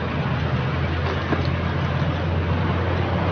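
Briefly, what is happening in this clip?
Steady low engine drone of nearby road traffic, with a few faint clicks over it.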